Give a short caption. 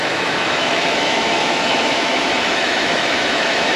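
2023 Yamaha MT-10's crossplane inline-four engine running steadily on the move, with a continuous rush of noise under it.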